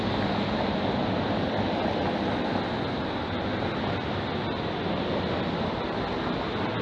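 Steady rushing noise of road traffic driving through an intersection.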